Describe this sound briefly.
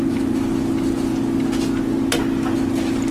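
Silicone spatula spreading thick cake batter in a metal baking pan: soft scraping and dabbing.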